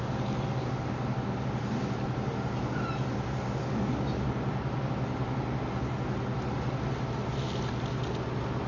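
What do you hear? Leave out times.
A steady low hum under an even hiss, with a few faint ticks.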